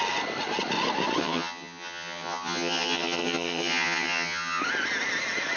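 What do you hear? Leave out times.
Motors and gear drives of 1/6-scale RC Jeeps whining as they crawl over rocky dirt, the pitch rising and falling with the throttle.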